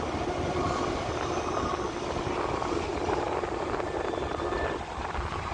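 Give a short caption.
Ship's deck crane running as it hoists a clamshell grab out of the cargo hold: a steady mechanical drone with a faint whine.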